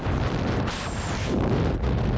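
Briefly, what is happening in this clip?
Loud, steady wind rush buffeting a helmet camera's microphone during a skydiver's freefall.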